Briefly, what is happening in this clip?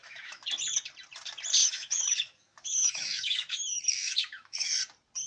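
Budgerigars chattering and squawking.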